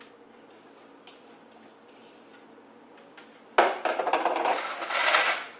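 A few soft clicks of a spatula against a bowl. About three and a half seconds in comes a sudden knock, then a louder scraping, gritty rustle for about two seconds as a spatula pushes raw egg-coated buckwheat groats around a nonstick skillet.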